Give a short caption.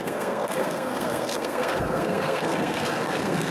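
Skateboard wheels rolling over concrete and rough asphalt, a loud, steady rolling noise with occasional sharp clacks of boards and trucks.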